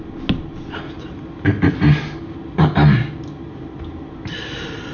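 Handling noises: a sharp click about half a second in, then two short clusters of knocks and rustles around two and three seconds in, over a low steady hum.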